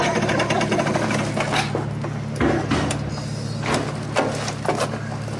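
Small motor scooter's engine idling steadily, with scattered knocks and rustles over it. It cuts off abruptly about five and a half seconds in.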